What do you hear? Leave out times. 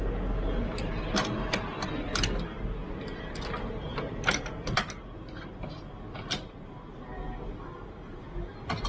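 Irregular sharp clicks and light knocks of painting tools being handled and sorted through, over a low steady hum.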